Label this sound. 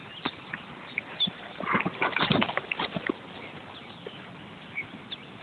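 horse hooves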